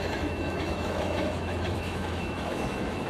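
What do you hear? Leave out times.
Loaded grain cars of a Wisconsin & Southern freight train rolling past on the rails.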